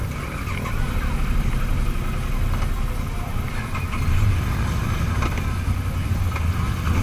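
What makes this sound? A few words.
ATV engine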